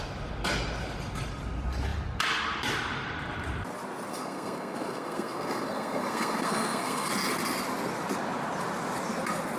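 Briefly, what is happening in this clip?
Stunt scooter riding on concrete: wheels rolling with several sharp clacks of the deck and wheels hitting the ground.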